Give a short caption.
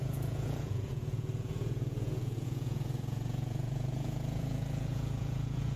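Motorcycle engine of a passenger tricycle running steadily at cruising speed, heard from inside the sidecar, with a loud, even drone.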